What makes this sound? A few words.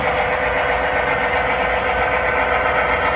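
model locomotive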